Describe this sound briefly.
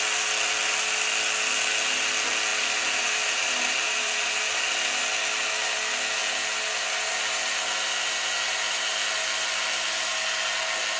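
Small battery-powered electric motor driving the flapping tail of a 3D-printed toy paddle boat, running with a steady buzzing whine as the boat vibrates.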